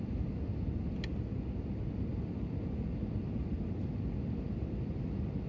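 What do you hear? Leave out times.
Steady cabin noise of a jet airliner on its landing approach: a continuous rumble of engines and airflow heard from inside the cabin beside the wing, with a faint steady hum over it.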